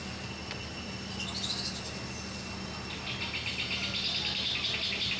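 A bird calling: a short chirping phrase about one and a half seconds in, then a fast rattling trill from about three seconds in, over a steady low hum.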